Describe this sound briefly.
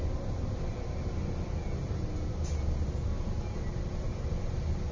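Cabin sound of a 2018 Gillig Low Floor 29 ft CNG transit bus running: a steady low engine and road rumble.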